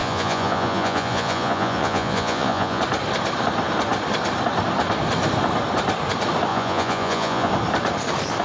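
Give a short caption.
A passenger train passes close by at speed: a loud, steady rush of wheels on rails, dotted with rapid clickety-clack of the wheels over rail joints.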